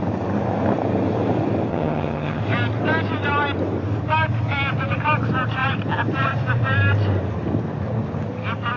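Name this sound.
motorcycle engine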